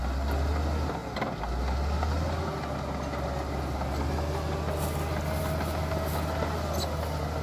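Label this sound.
bulldozer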